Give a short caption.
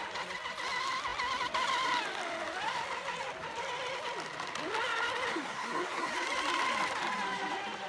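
Several electric radio-controlled hydroplane racing boats running at speed, their motors and propellers giving a high whine that wavers and dips in pitch as the boats pass, over a hiss of spray.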